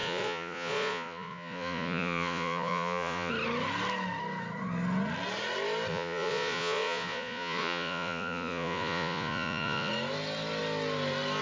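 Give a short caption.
Pickup truck doing donuts.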